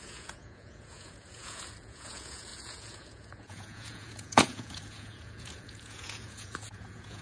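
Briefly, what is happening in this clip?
Handling noises on dry forest litter: dry leaves and twigs rustling and crackling.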